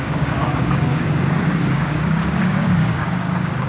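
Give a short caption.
Vehicle engines running at low speed with water sloshing and splashing as a car's tyres move through a flooded street.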